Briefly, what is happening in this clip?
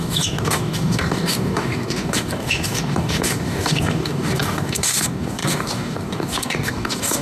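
Tennis rally on a hard court: sharp pops of the ball coming off racket strings and bouncing.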